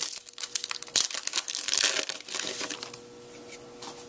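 Foil wrapper of a trading-card pack crinkling and tearing as it is opened by hand, with dense crackling for about three seconds before it quietens.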